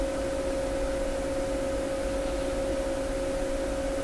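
A steady hum, one clear tone with a few fainter lower ones, over a faint even hiss.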